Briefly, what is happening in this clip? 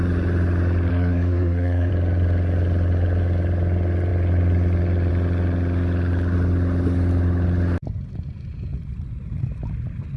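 A boat's engine runs steadily and loudly.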